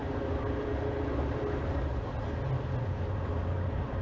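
Small fishing boat's engine running steadily while trolling: a constant low rumble, with water rushing along the hull.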